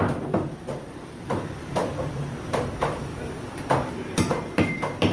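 Heavy butcher's cleaver chopping goat meat on a round wooden chopping block: a run of sharp chops, about two a second, unevenly spaced.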